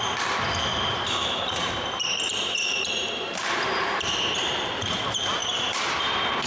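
Badminton rally: rackets hitting the shuttlecock with sharp cracks, about one every second or two, and sports shoes squeaking on the wooden court floor between the hits, in a large sports hall, with faint voices in the background.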